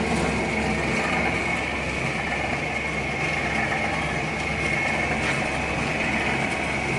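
Solid-bar chamfering machine running steadily, with a steady high whine over a low hum and no cutting strokes.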